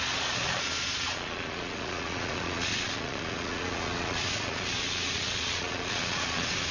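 Oxy-fuel cutting torch cutting steel, a continuous hissing roar that is loudest for the first second or so and then swells again briefly three times.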